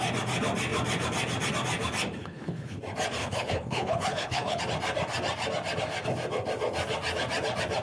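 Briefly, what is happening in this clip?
Small hand file rasping in quick, rapid back-and-forth strokes along the edges of a styrene-skinned MDF model part, cleaning up its rough edges.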